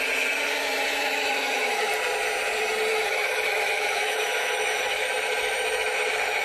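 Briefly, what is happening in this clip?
Radio-controlled scale Cat 966 wheel loader's electric motors and gearing whirring steadily as it grades dirt. A low tone rises and falls several times as the machine drives back and forth and works its bucket.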